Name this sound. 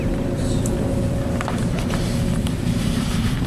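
kitten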